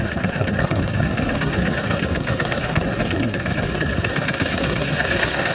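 Fishing boat's engine idling steadily with a fast, even chugging.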